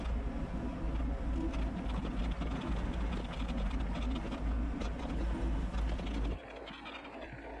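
Bobcat E42 mini excavator's diesel engine and hydraulics running under load, heard from the machine with a dense rapid clatter over a low rumble. About two-thirds of the way in the low rumble drops away suddenly and the sound becomes quieter.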